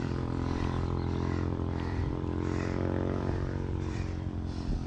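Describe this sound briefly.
A motor vehicle's engine running steadily close by, holding one pitch.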